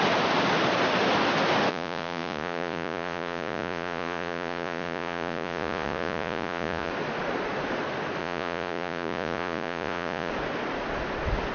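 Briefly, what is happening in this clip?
Tacoma Creek rushing over logs and rocks in shallow riffles, a steady rush of water.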